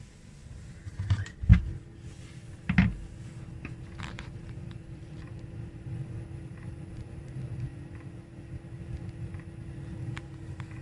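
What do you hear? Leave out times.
Diesel parking heater running with a steady low hum. Several sharp knocks break in.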